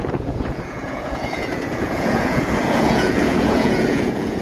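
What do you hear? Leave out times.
Intermodal freight train's double-stack well cars and trailer platforms rolling past at about 60 mph.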